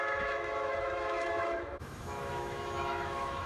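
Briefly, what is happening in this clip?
A series of diesel locomotive air horn blasts, each a chord of several notes, some short and some long, over the low rumble and wheel clatter of passing trains. Most come from Amtrak GE P42DC Genesis passenger locomotives.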